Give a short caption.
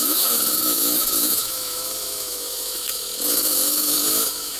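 Yamaha YZ250 single-cylinder two-stroke dirt bike engine revving under throttle on a trail, its pitch rising and falling in three bursts and dropping back to a quieter steady running between them.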